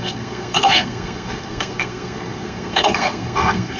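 Two faint computer mouse clicks, about a second in and again about three seconds in, each a quick press-and-release double tick.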